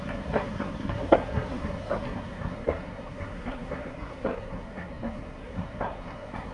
Going up the escalator in the Musée d'Art Moderne et Contemporain in Strasbourg on a sunday at noon. The escalator appeared as the heart of the museum as its characteristic rythmical sound was audible almost everywhere in the building. From the escalator you turn right and cross a transition profile connecting two types of flooring. When you step on the profile the plastic material emits various kinds of squeaky sounds. Recorded with an Olympus LS 12 Recorder using the built-in microphones. Recorder hand held, facing slightly downwards.